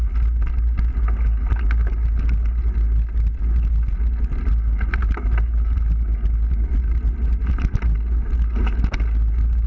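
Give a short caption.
Mountain bike riding fast down a rough forest trail, heard through a mounted camera: a steady low wind rumble on the microphone with tyre noise and frequent clicks and knocks from the bike rattling over the ground.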